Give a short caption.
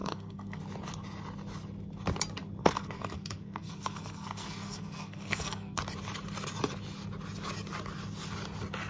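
Paperboard takeaway box being unfolded and flattened by hand: crinkling, scraping and sharp crackles as the folds and flaps are pried open, with a few louder snaps, over a steady low hum.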